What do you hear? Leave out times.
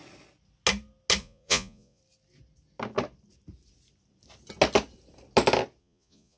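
Handheld gas torch burning with a steady hiss and a thin high whistle.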